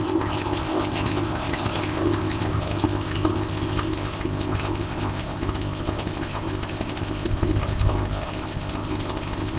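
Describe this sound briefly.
Water trickling steadily.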